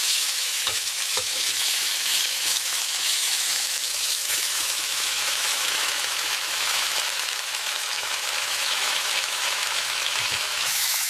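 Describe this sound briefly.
Sliced garlic, onion, red chilies and tomato sizzling in hot oil in a stainless steel wok as they are stir-fried until wilted, with a few sharp clicks of the utensil against the pan.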